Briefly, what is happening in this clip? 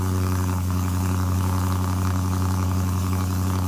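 Dodge Charger's 392 (6.4-litre) HEMI V8 with Corsa long-tube headers, an X-pipe and no mufflers or resonators, cold-started: a short crank.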